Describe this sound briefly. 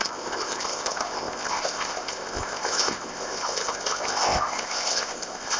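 Water splashing and dripping around a sea kayak as it is paddled.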